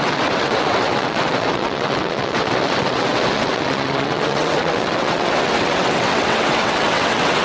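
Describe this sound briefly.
Steady rushing wind noise over the microphone of a camera mounted on a moving motorcycle, with the bike's engine faintly audible underneath.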